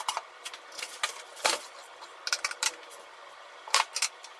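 Kitchen knife slicing green peppers on a wooden cutting board: a run of irregular sharp taps, with a couple of louder knocks, one near the middle and one near the end.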